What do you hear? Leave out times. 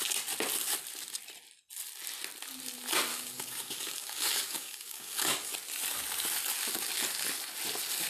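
Plastic shipping bag and bubble wrap crinkling and rustling as they are pulled and torn open by hand, with a few sharp cracks along the way.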